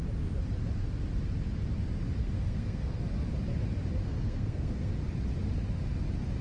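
Steady low-pitched rumble of jet engines and rushing air inside an airliner's passenger cabin, climbing out after take-off.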